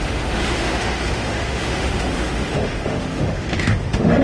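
Wind buffeting the microphone over a steady low engine rumble as a pickup backs a boat trailer down a launch ramp into the water. A short louder sound comes near the end.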